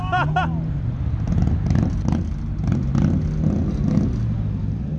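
Motorcycle engines running slowly near idle as riders creep along a slow-race course, a steady low rumble. A person's voice calls out briefly in the first second.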